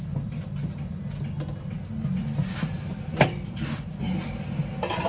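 Kitchen utensils knocking and clattering: scattered clicks, one sharp knock about three and a half seconds in and a short burst of clatter near the end, over a steady low hum.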